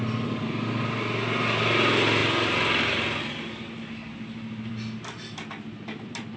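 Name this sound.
vehicle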